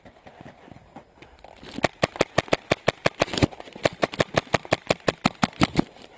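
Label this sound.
paintball gun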